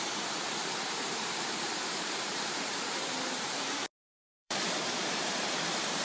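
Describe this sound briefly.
Cascading waterfall rushing over rock, a steady loud roar of white water.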